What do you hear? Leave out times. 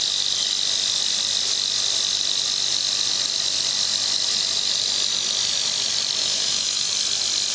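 ProtoTrak CNC mill's spindle spinning a 6-inch three-jaw chuck at speed, set up as a lathe: a steady high-pitched whine and hiss.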